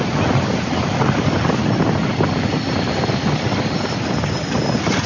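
Ride noise heard from the back seat of a moving motor scooter in dense motorbike traffic: a steady rumble of engines and road noise, with wind rushing over the microphone.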